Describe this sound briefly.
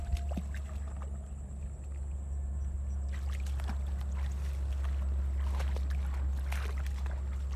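Steps wading through shallow water and wet grass, with irregular small splashes and rustles over a steady low rumble.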